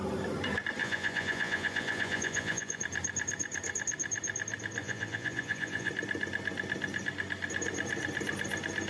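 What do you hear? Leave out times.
Metal lathe running with a truck driveshaft part spinning in its four-jaw chuck.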